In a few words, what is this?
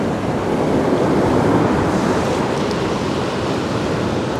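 ocean surf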